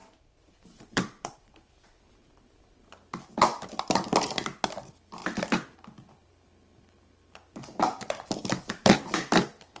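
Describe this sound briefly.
Plastic sport-stacking cups clattering on a table as a 3-6-3 is stacked up and down.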